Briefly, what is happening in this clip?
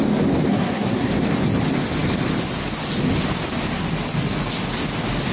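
Heavy rain pouring steadily.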